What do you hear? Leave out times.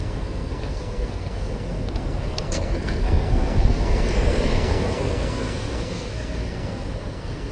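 Street traffic.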